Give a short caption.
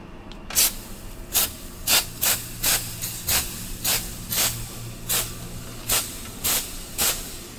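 Aerosol can of Easy-Off Heavy Duty oven cleaner spraying onto a warmed-up motorcycle exhaust header.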